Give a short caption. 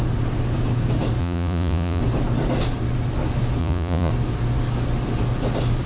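Interior running noise of a JR Kyushu 783-series limited express electric train at speed: a steady low hum with irregular clicks of the wheels over rail joints.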